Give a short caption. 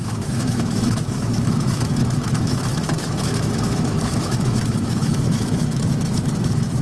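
Single-engine Cessna's piston engine and propeller running in a steady low drone, heard inside the cockpit as the plane rolls along the runway and turns off.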